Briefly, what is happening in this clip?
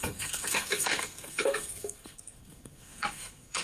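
A spoon scraping and knocking irregularly against a blender jar, getting out the last of the blended taro leaves; a few of the knocks ring briefly.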